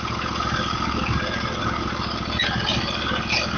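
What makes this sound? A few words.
sawmill engine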